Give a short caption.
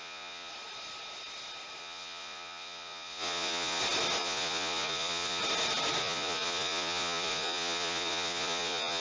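F-35A's Pratt & Whitney F135 turbofan running on the ground: a steady rush of jet noise with a high whine of several held tones on top.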